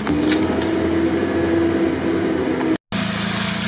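Off-road vehicle engine running steadily while driving. Its note changes abruptly a moment in, and the sound cuts out for an instant about three seconds in, then carries on with a different steady note.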